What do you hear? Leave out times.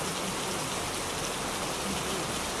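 Heavy rain pouring steadily onto wet pavement, an even, unbroken hiss.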